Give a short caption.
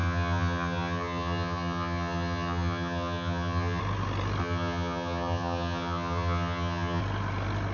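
Sonalika DI 750 DLX tractor's diesel engine running steadily, heard from the driver's seat while the tractor works a rotary tiller. There is a constant low hum under an even mechanical din, with no change in level.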